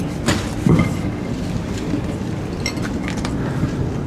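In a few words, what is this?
stone blocks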